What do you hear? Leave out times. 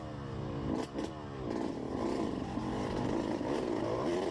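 Suzuki RM125 two-stroke dirt bike engine being ridden hard, its revs rising and falling over and over as the rider works the throttle and gears, with frequent short knocks and rattles from the bike over rough ground.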